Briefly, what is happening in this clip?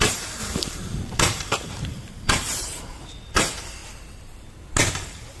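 A fireworks battery being set off.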